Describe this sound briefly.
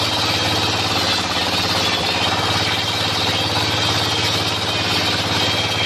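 Mobile circular sawmill driven by its engine, running steadily with a high whine from the spinning blade.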